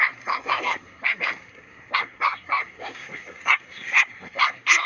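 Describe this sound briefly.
Young puppies barking and yelping in rapid runs of short, high-pitched calls.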